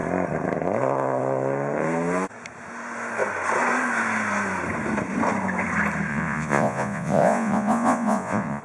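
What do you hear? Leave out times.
Two rally cars, the first a BMW 3 Series, passing one after the other at racing speed. Each engine note climbs under full throttle and drops back at the gear changes.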